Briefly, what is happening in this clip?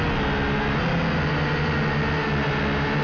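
Syma X5C quadcopter's small electric motors and propellers whining steadily, heard close on the craft.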